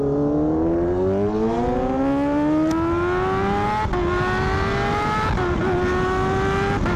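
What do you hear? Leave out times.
Kawasaki Ninja H2's supercharged inline-four pulling hard from a stop.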